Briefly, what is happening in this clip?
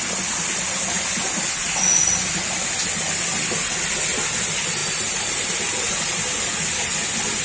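Steady gushing of water pouring from a pipe into a shallow fish tank.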